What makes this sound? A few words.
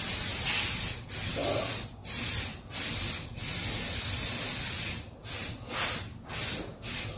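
spray can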